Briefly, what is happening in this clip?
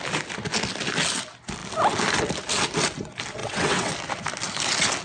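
Gift wrapping paper being torn off a box by hand and crumpled, in a series of rips and crinkles.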